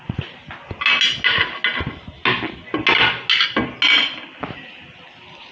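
Kitchenware clattering: a quick run of about eight sharp knocks and scrapes over a few seconds as a bowl of leaves and a chopping board are shifted and set down on a counter.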